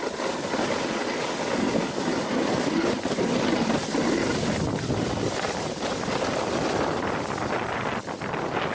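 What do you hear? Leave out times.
Sledge sliding fast down a snow run.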